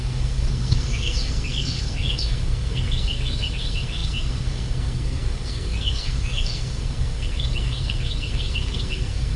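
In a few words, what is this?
bird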